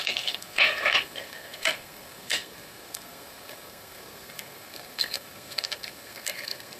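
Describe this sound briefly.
Small metal parts of a four-cylinder engine model kit clicking and tapping as they are handled and fitted onto the crankshaft: irregular light clicks, with a few sharper knocks standing out.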